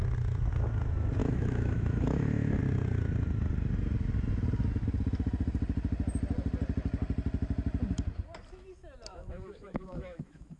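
Honda CRF250L single-cylinder engine running with wind rush as the bike slows to a stop, then idling with an even thump of about eleven beats a second before it cuts out about eight seconds in. Voices follow near the end.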